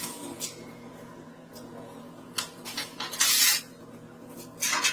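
Thin steel sheet scraping and clattering against a steel jig and the workbench as it is handled and lifted away: a few short scrapes and a click, the loudest a scrape of under half a second midway through.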